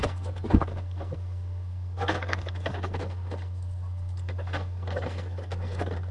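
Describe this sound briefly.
Small screws being driven into hard plastic RC body parts with a hand hex driver, with scattered clicks and scraping as the plastic pieces are handled, over a steady low hum.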